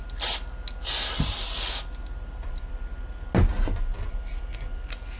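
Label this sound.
spray can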